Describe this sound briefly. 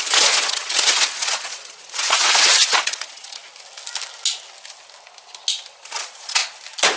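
Plastic stretch wrap being cut and pulled off a cardboard shipping box.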